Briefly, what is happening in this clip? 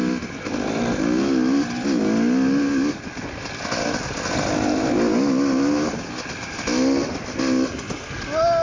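Dirt bike engine under constant throttle changes.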